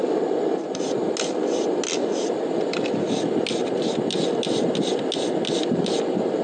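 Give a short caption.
Hand hammer striking a hot steel-cable billet on an anvil during forge welding.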